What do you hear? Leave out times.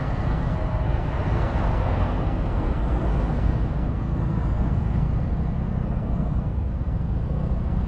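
Riding a motorcycle through traffic: a steady rumble of the bike's engine, tyre and road noise and wind on the microphone, with cars and trucks close alongside.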